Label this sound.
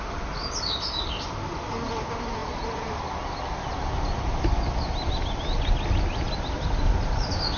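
bird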